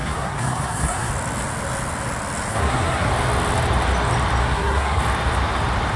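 Steady outdoor noise with a low rumble and no clear individual events; its character shifts abruptly about three seconds in.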